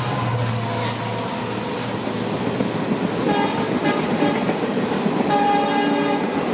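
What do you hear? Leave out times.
EMD WDP4 diesel-electric locomotive sounding its horn in a series of blasts as it approaches.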